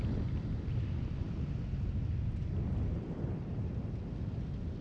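Wind buffeting a moving microphone: a steady low rumble.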